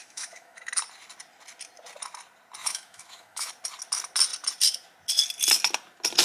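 Small nail charms clicking and rattling as they are handled and put into a plastic desk organizer: irregular light clicks and rustles, busier in the second half.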